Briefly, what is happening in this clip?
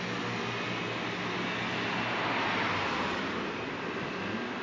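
City street traffic noise: a steady wash of passing vehicles.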